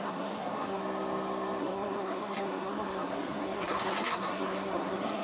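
Steady hum of several even tones, recorded through a dashcam inside a moving car, with a faint click partway through and a short rattle about four seconds in.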